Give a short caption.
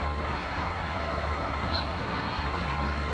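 Steady outdoor city background noise with a constant low rumble like distant traffic.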